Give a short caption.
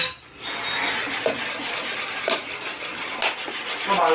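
Wire whisk beating leche flan custard mixture in a stainless steel bowl, a steady scraping rasp with two short pauses.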